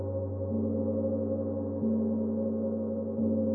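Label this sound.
gong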